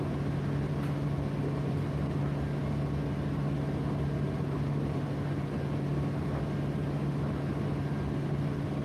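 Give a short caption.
Indesit IDC8T3 condenser tumble dryer running mid-cycle with a steady low hum.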